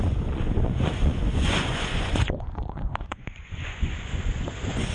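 Sea water rushing and splashing along a sailboat's hull in rough seas, with strong wind buffeting the microphone. About two and a half seconds in the hiss suddenly drops away, leaving a duller rush broken by a few sharp ticks.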